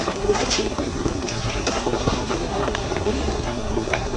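Hot water simmering around soya chunks in a pot on the stove: a steady hiss with scattered faint pops and crackles.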